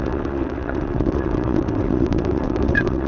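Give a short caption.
Car driving noise picked up by a dashcam inside the car, sped up thirty times, so the road and engine sound becomes a steady, jittery rush dotted with many quick clicks.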